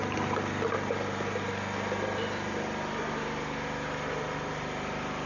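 Steady hum of an electric motor on press and pumping equipment, running evenly throughout. A few light knocks sound in the first second or so.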